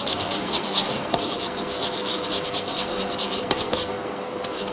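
Chalk scratching and tapping faintly on a blackboard as a line of words is written out.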